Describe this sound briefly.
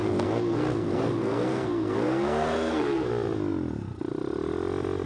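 Trail motorcycle engine working over rough, rocky ground, with knocks and rattles from the bike.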